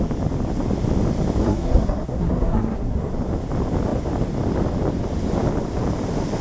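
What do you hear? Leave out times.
Wind blowing on the microphone over the steady wash of surf breaking on the beach.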